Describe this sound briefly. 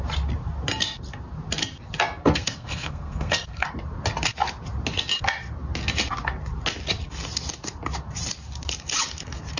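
Close-miked crinkling and rustling of paper and clear plastic photocard sleeves being handled and folded, with many small sharp clicks and crackles.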